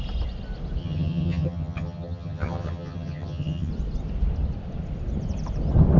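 Steady low rumble of wind and water around a small fishing boat on a lake, with a few faint high chirps and clicks, growing louder near the end.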